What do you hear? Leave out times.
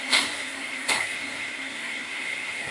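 Klenco Cyclone S510 low-speed single-disc floor polisher running steadily while polishing a marble floor: a constant motor hum with a steady high whine over a hiss.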